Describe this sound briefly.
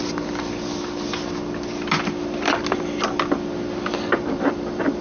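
A steady low hum from a running 12-volt power inverter.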